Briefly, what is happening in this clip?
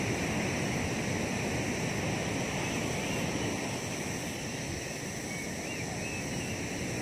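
Outdoor ambience.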